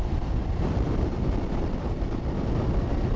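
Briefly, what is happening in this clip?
Yamaha YZF1000R Thunderace motorcycle on the move: a steady rush of wind over the microphone with the bike's inline-four engine running underneath, holding an even speed.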